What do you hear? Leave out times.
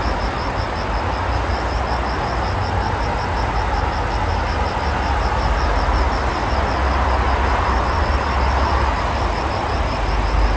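Steady open-air ambience: an even wash of noise that swells and eases slowly over a low rumble, with an insect's rapid, evenly pulsing high trill over it.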